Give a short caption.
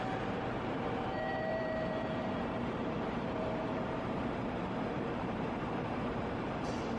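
Steady background noise of a Shinkansen station concourse.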